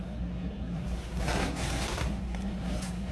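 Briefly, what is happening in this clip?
Paper and plastic bags and bubble wrap rustling and crinkling as they are handled and pulled apart, with a few sharper, louder crinkles; a steady low hum underneath.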